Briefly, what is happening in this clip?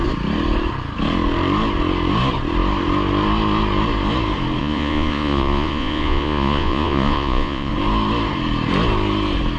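Yamaha dirt bike engine running hard under load, its pitch rising and falling with the throttle.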